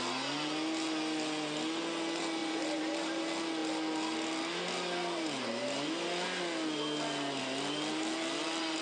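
Two-stroke carving chainsaws running at high revs, more than one at once, the engine pitch holding steady and dipping briefly a few times.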